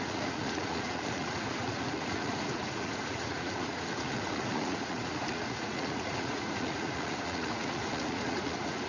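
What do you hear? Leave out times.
Mountain stream rushing and splashing over boulders in small cascades, a steady, unbroken sound of fast-flowing water.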